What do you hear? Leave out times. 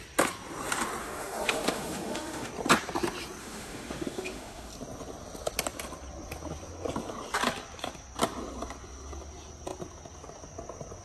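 Skateboards on concrete: wheels rolling, with a string of sharp pops and clacks from boards being popped and landed.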